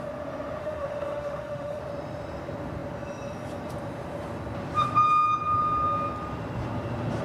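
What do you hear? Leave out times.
A train passing close by, growing steadily louder.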